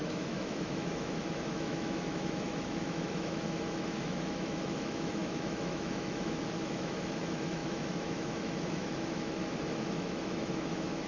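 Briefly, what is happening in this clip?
Nova Bus RTS transit bus's Detroit Diesel Series 50 engine and ZF automatic transmission, heard from inside the bus. It runs steadily with a thin whine.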